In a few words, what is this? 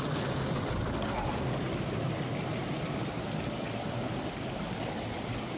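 stream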